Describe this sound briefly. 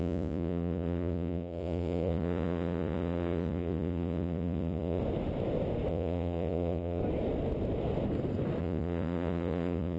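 Wind rushing steadily over the microphone of a camera worn by a paraglider pilot in flight, a continuous low noise.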